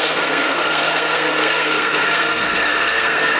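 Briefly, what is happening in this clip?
Sathi Dynamix 1000 mixer-grinder running, grinding roasted peanuts and salt in its steel jar.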